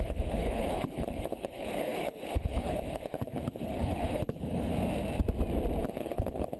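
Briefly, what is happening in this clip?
Fireworks display.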